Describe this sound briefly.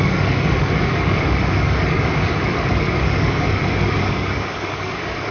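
Steady cockpit noise of an ATR 72-600 in flight: the drone of its twin turboprop engines and propellers under a rush of air.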